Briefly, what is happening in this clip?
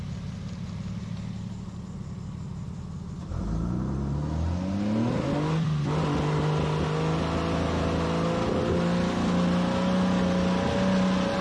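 1990 Ford Maverick four-wheel drive engine climbing a muddy track.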